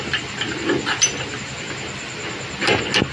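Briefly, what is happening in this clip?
Sharp metal clinks and knocks as a brake caliper piston wind-back tool's threaded rod and plates are handled and fitted against a rear disc brake caliper. There are about half a dozen irregular clicks.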